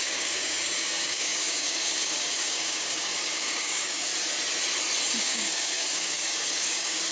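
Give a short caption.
Dyson Airwrap hair styler running steadily, blowing air through the hair at the crown while drying it. The motor and airflow make a constant, even rushing hiss.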